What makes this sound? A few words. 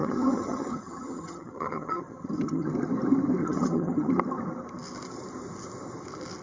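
scuba bubbles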